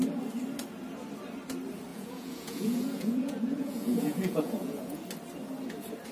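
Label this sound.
voices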